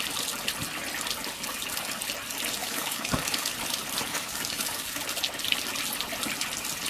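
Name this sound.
water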